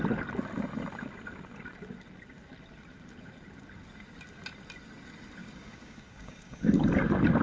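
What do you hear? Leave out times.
Scuba diver exhaling through a regulator underwater.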